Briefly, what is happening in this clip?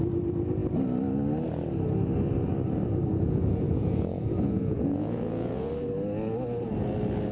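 Honda CR250 two-stroke dirt bike engine running hard on a trail ride, its pitch rising and falling again and again as the throttle opens and closes and the rider shifts gears.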